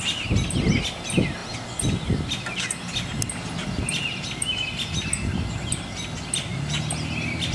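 Small birds chirping over and over with short high calls, over low thumps and rumble from the camera being handled, which are heaviest in the first few seconds.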